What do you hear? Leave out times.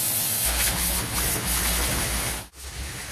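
High-pressure water jet from a pressure-washer lance spraying onto stone patio slabs.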